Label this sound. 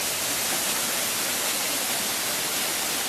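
waterfall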